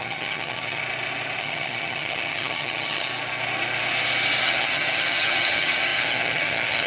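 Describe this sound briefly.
Watchmaker's lathe spinning while a hand graver cuts the brass workpiece.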